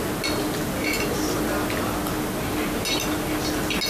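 Spoons clinking faintly against bowls of noodles as they are scooped and eaten, a few light clinks spread out, over a faint steady hum.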